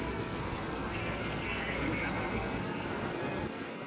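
Outdoor city ambience: a steady low rumble of traffic with faint distant voices. The rumble drops away suddenly near the end.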